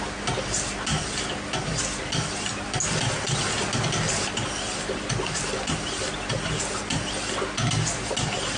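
Fine diamond stones of a Wicked Edge guided sharpener stroking along a clamped steel knife blade: a run of light scraping strokes with sharp clicks as the stones meet the edge, irregular, about one to two a second.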